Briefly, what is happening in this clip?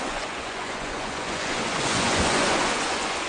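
Small waves washing onto a sandy, rocky shore.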